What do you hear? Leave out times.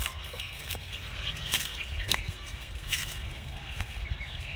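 Birds chirping: many short, quick chirps over a steady low rumble, with a few sharp clicks.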